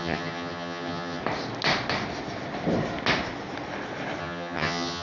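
Chalk writing on a chalkboard: a handful of faint, short taps and scratches as letters are written, the clearest about one and a half seconds in and twice near the end.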